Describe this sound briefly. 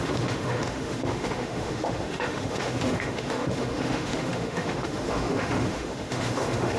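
Pieces of cow foot bubbling in their cooking water in an aluminium pot, stirred with a wooden spoon, with scattered light knocks of the spoon against the pot.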